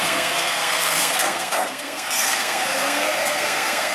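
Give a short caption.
Volvo side-loading garbage truck running while its automated arm lifts and tips a wheelie bin, the hydraulics whining up and down in pitch. After a cut, a quieter truck engine runs at the kerb.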